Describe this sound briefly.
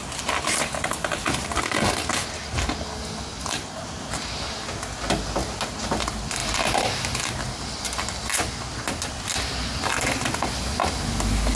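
Vinyl advertising sticker being peeled by hand off a car door panel: scattered crackles and clicks as the film and adhesive come away.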